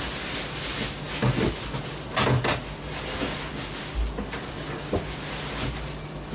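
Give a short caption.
A few knocks and rattles of things being handled and set down.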